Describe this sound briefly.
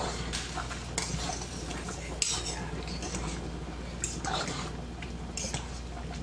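A metal utensil stirring spaghetti in a stainless-steel saucepan, with repeated clinks and scrapes against the pot.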